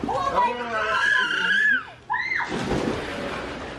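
Children shouting and shrieking in high voices, then, about two seconds in, a burst of rushing noise lasting over a second.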